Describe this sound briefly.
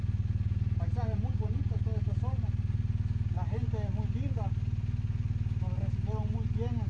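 People talking over the steady low running of an idling motorcycle engine.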